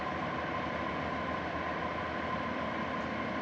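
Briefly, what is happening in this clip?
Diesel engines of fire engines running at idle.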